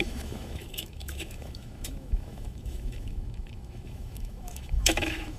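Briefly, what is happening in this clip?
Close handling noise as a fisherman baits his hook from a minnow bucket: rustling jacket and small clicks right at the microphone over a low steady rumble.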